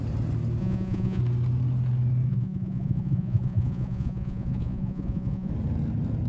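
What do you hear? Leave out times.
Holden Torana's engine heard from inside the cabin as the car drives off and accelerates. The engine note is steady.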